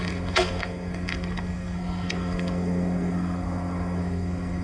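A few short sharp clicks and taps as a Siege crossbow is handled and raised to the shoulder, the loudest about half a second in, then only a steady low hum.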